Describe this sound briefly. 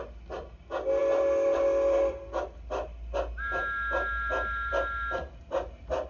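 Sound decoder of a large-scale model steam locomotive playing steady steam chuffs as the engine runs.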